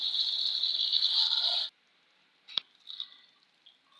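Sauce-coated fried chicken sizzling in a pan as it is stirred with a silicone spatula. The steady hiss cuts off suddenly about halfway through. Near quiet follows, with one sharp click.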